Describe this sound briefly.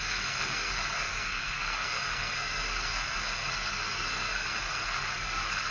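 Motorcycle engine running steadily at riding speed, heard under a strong rush of wind over the mounted camera's microphone.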